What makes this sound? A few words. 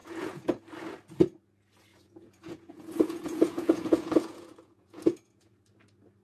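vacuum cleaner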